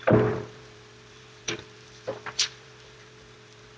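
A soft thump, then a few faint light clicks and taps about a second and a half to two and a half seconds in: small objects handled and set down, over a faint steady hum.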